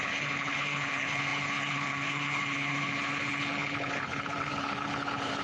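Power steering pump on an idling 5.3 V8 making a loud, steady whine. It is the sound of a freshly refilled system still low on fluid, with air bubbles in it.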